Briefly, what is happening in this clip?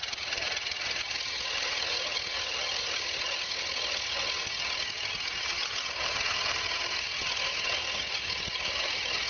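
Reciprocating saw with a carbide-tipped metal-cutting blade sawing through a hardened steel file.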